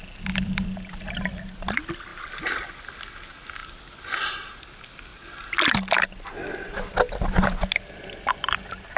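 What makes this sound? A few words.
underwater water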